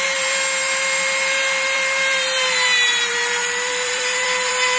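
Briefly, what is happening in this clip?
Ryobi 1.2-amp corded rotary tool running with a steady whine as its small bit grinds texture grooves into a hiking stick's wood.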